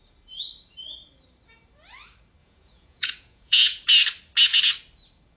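Francolin (titer) calling: a couple of short high notes and some rising slurs, then a sharp click and three loud, harsh notes in quick succession.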